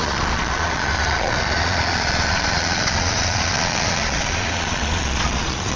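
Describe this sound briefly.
Multi-axle modular heavy-haul trailer carrying a 44.5-tonne steel bridge beam, moving slowly with its diesel engine running steadily under load, a low hum and a broad rushing noise.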